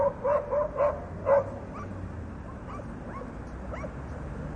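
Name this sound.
dog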